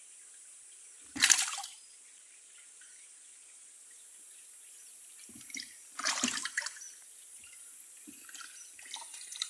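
Water poured out of a plastic tub into a reservoir, releasing small fish. A single sharp splash comes about one and a half seconds in, then from about halfway a steady pour runs on with small splashes.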